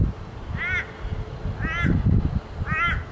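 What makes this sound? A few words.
bird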